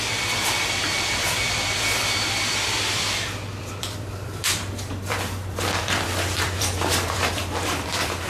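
Air hissing steadily out of an inflatable sleeping pad's open valve, with a faint whistle, as the pad is rolled up; the hiss stops about three and a half seconds in. After that the pad's nylon fabric rustles and crackles in short sharp clicks as it is rolled and snapped together.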